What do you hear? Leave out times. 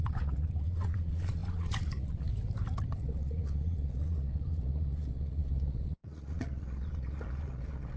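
Shallow water splashing and trickling as a metal pot is dipped and handled in it, with many small irregular splashes.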